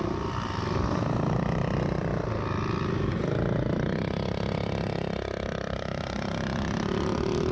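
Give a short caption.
Mini bike engines racing, heard from on board one of the bikes, rising and falling in pitch as the throttle opens and closes through the turns.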